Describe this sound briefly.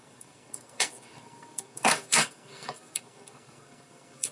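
Scattered clicks and knocks from handling an instrument cluster's circuit board and small hand tools.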